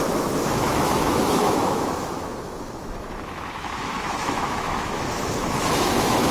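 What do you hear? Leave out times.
Ocean waves washing in, a steady rush of surf that swells and fades in slow surges.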